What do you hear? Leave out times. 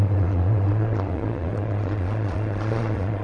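Steady low mechanical hum.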